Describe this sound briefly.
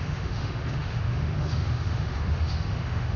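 Outdoor city ambience: a steady low rumble.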